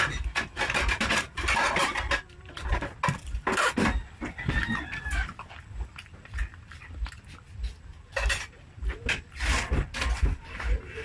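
Chewing and slurping of pancit canton noodles, with wet mouth smacks and clicks coming in irregular bunches.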